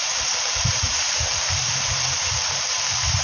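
Beef cubes sizzling steadily in a little oil and their own fat in an open frying pan as they sauté.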